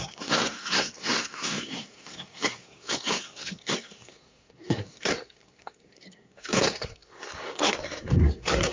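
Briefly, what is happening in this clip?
A person pushing fast through forest undergrowth: footsteps crunching in dry leaf litter, with branches swishing and twigs snapping in quick irregular crashes.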